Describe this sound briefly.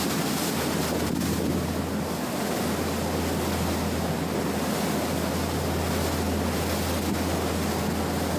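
Patrol gunboat under way: wind on the microphone and water rushing past the hull over a steady low drone of its engines.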